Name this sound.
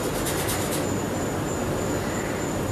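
room noise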